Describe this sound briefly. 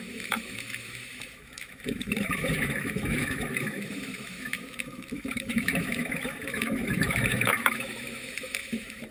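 A scuba diver breathing through a regulator underwater.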